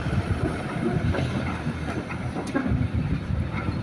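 Kobelco hydraulic excavator's diesel engine running steadily, with scattered clanks and knocks as it swings a loaded bucket over a dump truck's bed.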